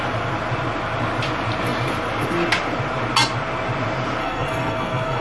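Steady low hum with a faint hiss, like a small fan running, with a few faint clicks and one sharp click about three seconds in.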